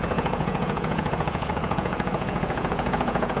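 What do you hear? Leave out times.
Small two-bladed helicopter flying low overhead and descending to land, its main rotor beating rapidly under a steady engine and rotor noise.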